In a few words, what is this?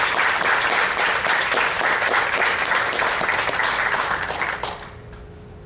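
applause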